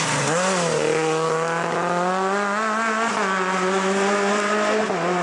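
Renault Clio rally car's engine at high revs as it powers out of a bend and away. The pitch dips briefly about half a second in, then holds high, with short breaks for gear changes about three and a half and five seconds in.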